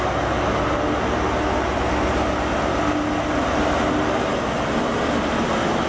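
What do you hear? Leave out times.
Class 43 HST power cars' MTU diesel engines running.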